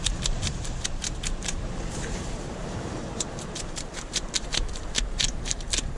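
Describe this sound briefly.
Parrotfish being scaled by hand.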